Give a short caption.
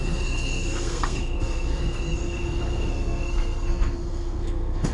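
City bus on the move, heard from the driver's cab: a steady low engine and road rumble.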